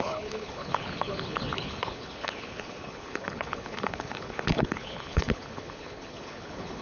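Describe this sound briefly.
Monsoon wind and rain: a steady rushing noise with scattered sharp taps like raindrops striking.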